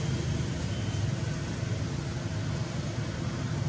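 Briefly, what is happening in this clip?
Steady, loud low rumble of background noise with no clear pitch and no distinct events.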